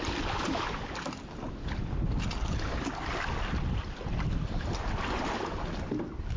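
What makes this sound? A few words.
wind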